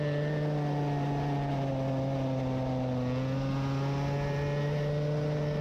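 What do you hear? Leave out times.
Motor of a small ride-on vehicle running close by at a steady pitch.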